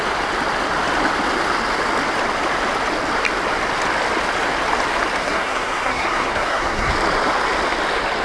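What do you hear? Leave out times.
Rushing water of a small rocky mountain stream tumbling down a narrow channel: a steady, even rush of white water.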